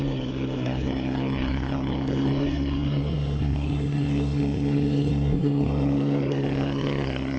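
Chevrolet Silverado HD pickup's Duramax V8 turbodiesel running flat out under full load as it drags a weight-transfer pulling sled, holding a steady pitch with a hiss over the engine note.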